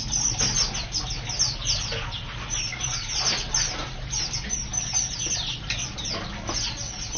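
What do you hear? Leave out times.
A colony of small aviary songbirds chirping and twittering, with many quick, high, falling calls overlapping without pause. A steady low hum runs underneath.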